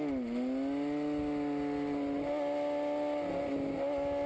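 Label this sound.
motorcycle engine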